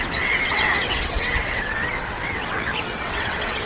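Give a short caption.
Wild birds calling.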